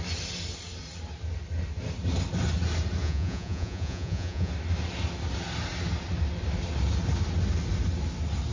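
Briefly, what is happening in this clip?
CSX freight train's open-top hopper cars rolling past: a steady low rumble of wheels on rail.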